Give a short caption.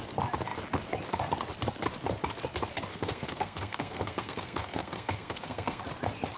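Several horses walking on a gravel trail, hooves clopping in a dense, uneven patter.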